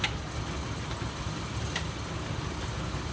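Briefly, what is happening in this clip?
Steam-engine-driven circular sawmill running.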